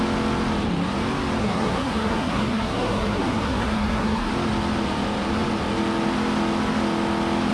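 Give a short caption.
Supercharged, fuel-injected 427 Chevy big-block V8 in a circle-racing V-drive boat, running hard at a steady speed over a rush of water and wind.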